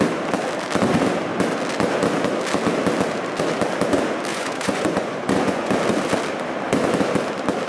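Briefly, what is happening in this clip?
A fireworks display: a dense barrage of aerial shells and rising comets going off in rapid succession, the bangs and crackles overlapping without a break.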